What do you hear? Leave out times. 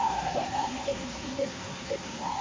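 Animal calls.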